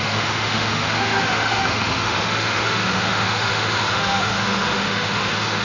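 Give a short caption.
Two farm tractors' diesel engines running hard under full load, chained back to back and pulling against each other in a tractor tug-of-war, making a steady heavy engine drone.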